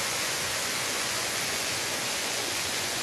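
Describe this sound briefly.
Water-curtain fountain pouring a sheet of water from an overhead ledge into a shallow pool, a loud steady rushing splash.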